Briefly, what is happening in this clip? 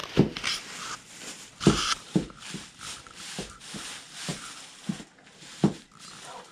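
Black Sendra cowboy boots stomping and grinding a squashed cheeseburger on plastic sheeting: irregular thuds and heavier stomps with the plastic crinkling and rustling underfoot.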